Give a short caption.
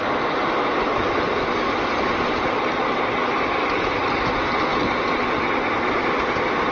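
Steady whir of a G-scale Bachmann Thomas the Tank Engine model locomotive's electric motor and gears, with wheel noise on the track, heard up close from a camera riding on top of the engine.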